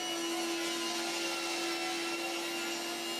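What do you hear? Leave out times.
Thickness planer running with a steady whine, planing a glued-up wooden panel down to its final thickness.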